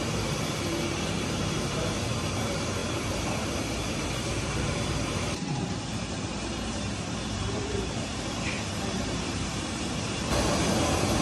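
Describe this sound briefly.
Steady roar of a gas burner firing under a large aluminium pot of boiling biryani stock.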